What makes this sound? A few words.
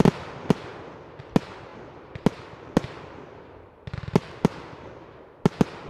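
fireworks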